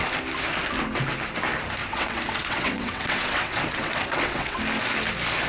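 Plastic courier mailer bag crinkling and rustling as it is handled and pulled open, with a few sharp crackles of the plastic, the loudest about three seconds in and again past four seconds.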